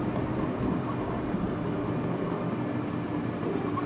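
Ride-on scale-model electric tram running along its track: steady rolling noise with a faint steady hum.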